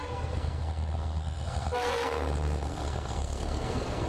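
Passenger train passing a railway level crossing, with a steady low rumble. About two seconds in, a horn gives one short, loud blast.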